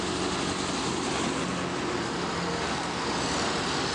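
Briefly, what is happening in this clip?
Modern farm tractors, among them a Massey Ferguson and a John Deere, driving past one after another with their diesel engines running and their big tyres on tarmac, with cars passing between them.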